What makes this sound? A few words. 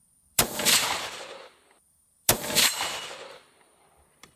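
rifle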